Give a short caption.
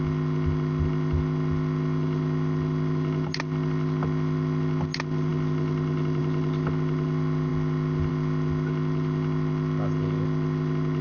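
Computer mouse clicking: eight sharp single clicks at irregular intervals, over a steady low electrical hum.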